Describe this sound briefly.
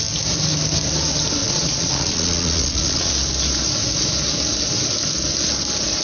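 Whole shrimp sizzling in a metal wok: a steady, even hiss.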